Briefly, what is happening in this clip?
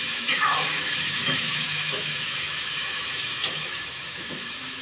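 Chicken feet and necks sizzling in hot oil in a small pan as they are sautéed. A spatula stirs them.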